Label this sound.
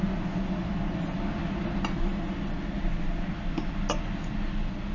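glass ramekin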